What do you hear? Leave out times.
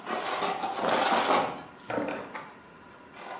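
Kitchen handling noises as kitchen string and a raw chicken are worked on a plate.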